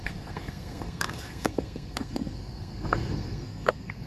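Steady high-pitched insect drone, with scattered faint crackles and ticks over a low outdoor rumble.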